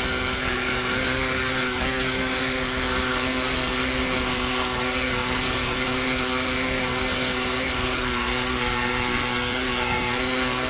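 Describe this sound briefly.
Early McCoy 35 glow-plug two-stroke model stunt engine, over 60 years old, running steadily on a test stand and swinging its propeller, held back and not pushed hard on fuel with 20% castor.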